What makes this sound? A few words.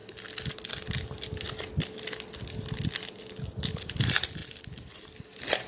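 card pack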